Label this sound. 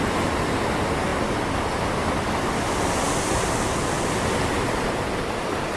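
rushing noise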